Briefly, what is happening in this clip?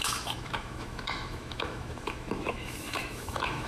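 Raw honeycomb being chewed and pulled apart by sticky, honey-covered fingers close to the microphone.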